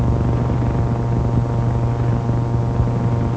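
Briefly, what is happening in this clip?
Steady low hum and hiss of an old film soundtrack, with no other sound standing out.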